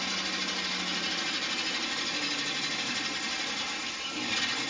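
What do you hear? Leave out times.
Gravel spreader truck at work: its engine and the conveyor and spinner feeding stone out of the hopper run steadily, over a continuous hiss of crushed gravel spraying onto the ground.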